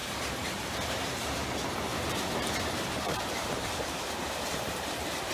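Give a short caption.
Freight train of CD Cargo tank wagons rolling past at speed.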